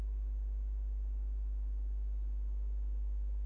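Steady low electrical mains hum in the recording, unchanging throughout, with a faint high-pitched whine above it.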